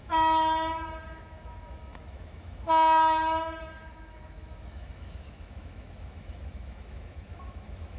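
Horn of an approaching WAG-9 electric freight locomotive sounding two short blasts about two and a half seconds apart, each a single steady chord that tails off, over a steady low rumble.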